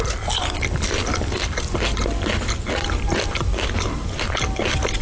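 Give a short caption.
Close-up chewing of a mouthful of food: a dense, uneven run of small wet clicks and smacks over a low steady hum.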